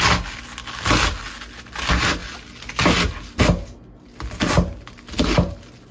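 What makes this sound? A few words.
knife chopping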